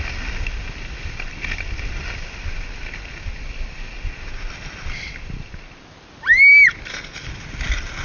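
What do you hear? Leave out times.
Skis sliding and hissing over snow, with scattered low knocks.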